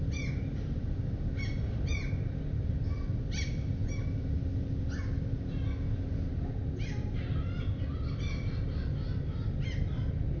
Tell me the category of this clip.
Soundscapes > Other